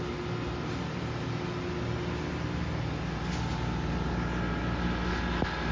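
ThyssenDover hydraulic elevator's pump motor running with a steady low hum while the car is sent up a floor. Two sharp clicks come near the end.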